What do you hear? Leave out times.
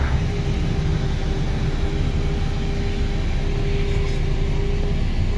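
Steady mechanical hum of running machinery.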